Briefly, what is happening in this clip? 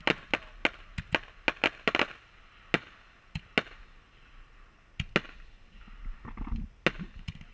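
Fireworks display.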